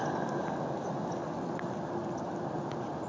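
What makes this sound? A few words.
background noise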